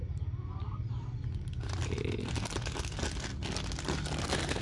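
Plastic instant-noodle packet crinkling as it is held and turned over in the hand, sparse at first and getting busier and louder from about two seconds in.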